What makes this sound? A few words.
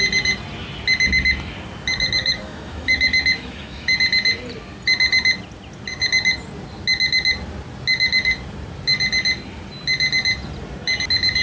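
alarm clock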